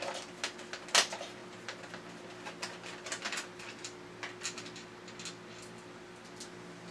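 A screwdriver turning screws out of a plastic toy robot's body, giving irregular small clicks and ticks of metal on plastic, one sharper click a little over half a second in. A faint steady hum runs underneath.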